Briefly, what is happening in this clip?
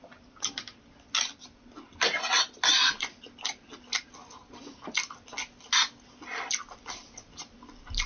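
Close-up chewing and lip-smacking of a mouthful of rice and meat stew, in many irregular wet clicks, with a spoon now and then clinking and scraping on the plate. A faint steady hum sits underneath.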